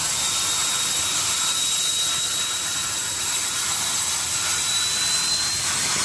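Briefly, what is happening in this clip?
Erickson S-64 Air-Crane helicopter's turbine engines running on the ground with the rotors turning: a loud, steady high whine over a roar.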